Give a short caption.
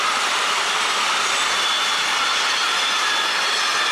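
Container freight train rolling past, the steady noise of its wagons' wheels running on the rails.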